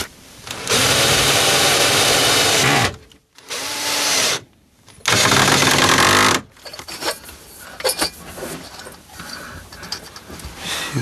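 Cordless drill-driver running in three bursts: two loud, steady runs of about two seconds each, with a shorter, quieter run between them. After that come scattered clicks and knocks of handling.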